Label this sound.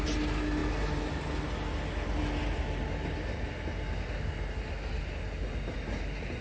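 freight train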